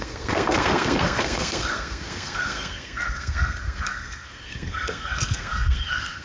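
A bird calling faintly: a series of short, harsh, evenly spaced calls from about one and a half seconds in, in two runs. Before that, nylon fabric rustles as a carry bag and tarp are handled.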